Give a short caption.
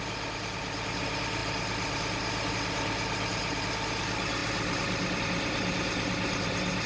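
An FMTV truck's diesel engine running steadily at a raised hand-throttle idle with the PTO engaged, driving the winch as it reels its cable in, heard from inside the cab.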